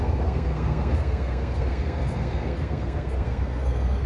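Steady low rumble of a busy parking lot and fuel station, with vehicles running and no single distinct event.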